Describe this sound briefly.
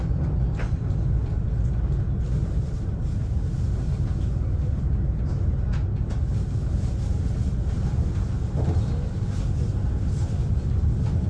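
Steady low rumble of a moving train heard from inside the carriage, with a few faint clicks.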